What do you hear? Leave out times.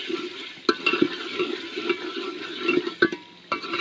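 A steel ladle stirs wet, frying chicken masala in a metal pot: a sloshing, scraping sound, with sharp clicks here and there as the ladle knocks against the pot.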